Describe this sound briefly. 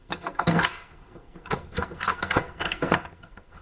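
Short clicks and knocks of hands working a white plastic cabinet hanging bracket against the cabinet's side panel.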